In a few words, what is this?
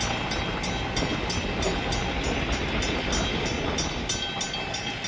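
train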